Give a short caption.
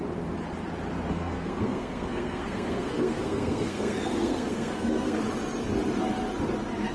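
Iyotetsu streetcar pulling into the stop and rolling past alongside the platform, its wheels rumbling on the street-running rails.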